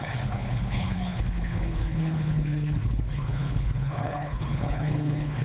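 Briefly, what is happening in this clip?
Four-cylinder enduro race car's engine heard from inside the car under racing load, its pitch climbing and falling again and again as it accelerates and lifts.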